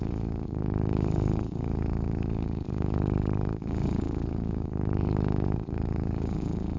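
Domestic cat purring: a steady low rumble that pulses with its breathing, about once a second.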